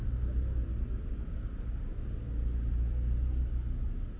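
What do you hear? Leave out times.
Low, steady rumble of car traffic on a city street.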